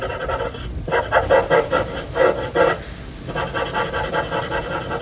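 Black Sharpie marker rubbing rapidly back and forth on paper, colouring in a small area with a faint squeaky scratching. It comes in three runs of quick strokes with short pauses between them.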